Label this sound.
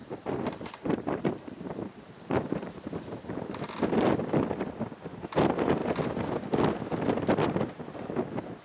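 wind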